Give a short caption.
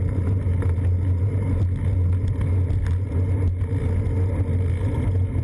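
Steady, loud low rumble from a moving bicycle's seat-post-mounted GoPro Hero 2: wind buffeting the camera and road vibration coming up through the bike frame, with no distinct events.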